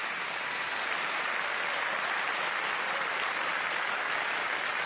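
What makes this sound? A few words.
applause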